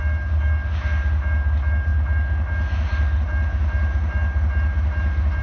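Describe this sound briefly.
The diesel engines of a CSX GE ES44AH and a Union Pacific EMD SD70M rumbling steadily as they pull a heavy freight train slowly past.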